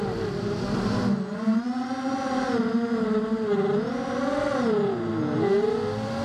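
Racing quadcopter's four T-Motor 1806 2300 kV brushless motors spinning 5x4.5 props, heard from the camera on the drone: a buzzing whine that keeps rising and dipping in pitch as the throttle changes, with its deepest dip about five seconds in.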